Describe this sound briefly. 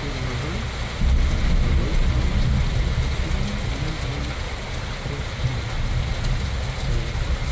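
Steady rain falling.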